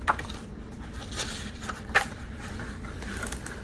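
Pages of a hardcover picture book being opened and turned: soft paper rustling with two sharp page flicks, the louder one about two seconds in.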